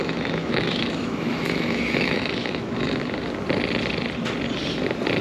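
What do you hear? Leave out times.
A domestic cat purring close by: a steady, rhythmic rumble that swells and eases with each breath.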